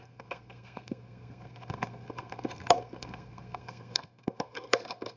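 Clear plastic packaging crinkling, with irregular clicks and snaps, as a tight-fitting plastic insert is worked open to free a mini drone.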